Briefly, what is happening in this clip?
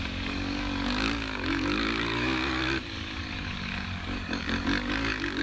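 Sport quad's engine revving up and dropping back again and again as the rider accelerates, shifts and backs off on a dirt track, with steady wind and riding noise on the on-board microphone.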